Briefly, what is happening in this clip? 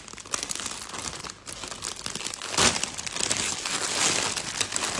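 Plastic snack packaging crinkling and crackling as it is handled.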